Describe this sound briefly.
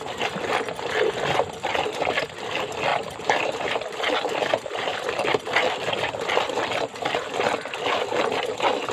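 Hand-milking a cow into a steel bucket: milk squirting into the pail in a quick steady rhythm of short strokes, one after another.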